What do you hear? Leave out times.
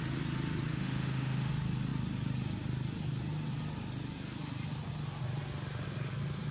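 A steady low hum, like an idling engine, under a continuous high-pitched buzz.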